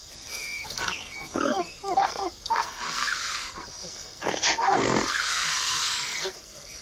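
Apes grunting and giving short hooting calls, then two longer harsh, hoarse calls about two and a half and four and a half seconds in, over a steady high insect chirr.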